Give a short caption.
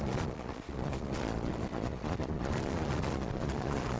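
Loud, steady wind rushing over the microphone held out of a moving express train, over the running noise of its LHB passenger coaches on the track.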